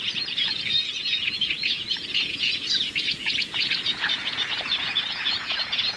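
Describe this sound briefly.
Dense chorus of high-pitched chirping and peeping bird calls.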